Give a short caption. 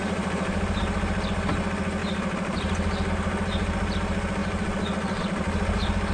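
Car engine idling with a steady hum and a low pulsing underneath, heard around the car's cabin.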